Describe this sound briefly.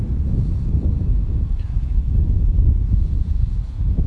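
Wind buffeting the microphone as a steady low rumble.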